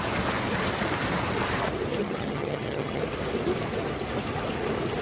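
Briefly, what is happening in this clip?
Shallow forest stream running over rocks.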